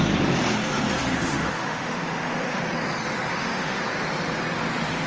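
Deep subwoofer bass from a Chevrolet Impala's aftermarket car audio system, cutting off a little under two seconds in. Steady road traffic noise follows.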